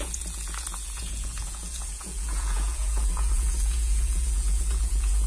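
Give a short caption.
Thick sweet pongal bubbling on a low simmer and being stirred with a wooden spatula: scattered small pops and soft scraping.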